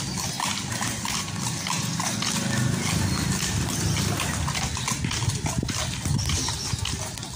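Footsteps of several people walking on a paved path: an irregular run of light taps and scuffs.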